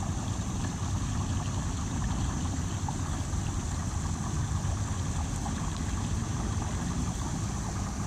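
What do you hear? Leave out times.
Wind rumbling on the microphone, over a steady high-pitched hiss, with a few faint ticks.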